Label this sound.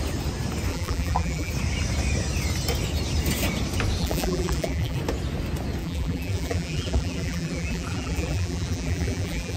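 rooster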